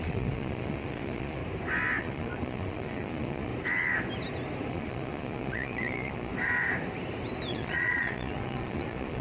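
A crow cawing, single caws repeated four times at intervals of about two seconds. Faint chirps from small birds come in near the middle.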